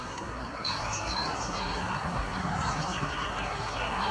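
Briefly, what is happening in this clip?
Breeze blowing through trees and across the microphone, with songbirds singing repeated quick chirping phrases.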